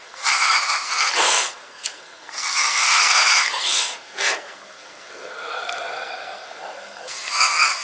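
A man smoking from a small wooden pipe: several long, breathy draws and exhales, with one sharp click about two seconds in and a faint held tone in the middle.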